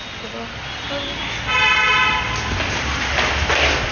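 A vehicle horn sounds one short steady note from the street about two seconds in, with a brief rushing noise near the end.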